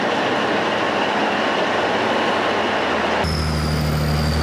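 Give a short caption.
Heavy diesel engines of Topol-M road-mobile missile launcher trucks running as the vehicles move off, heard in several cut-together shots.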